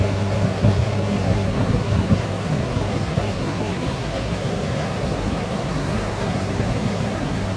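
Steady rush of water pouring through a canal lock's sluices, with a low steady hum underneath.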